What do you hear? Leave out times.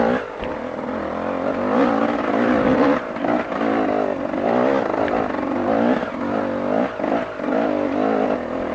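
Dirt bike engine revving up and down over and over as the bike picks its way up a rocky climb, with scattered knocks and clatter from the bike on the rocks.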